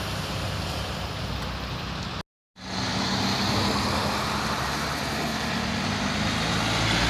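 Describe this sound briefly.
Street traffic on a city avenue: cars and trucks passing, over a steady engine hum.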